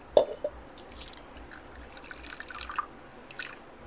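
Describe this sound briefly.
Brahmi and jaggery mixture boiling up frothy in the pan.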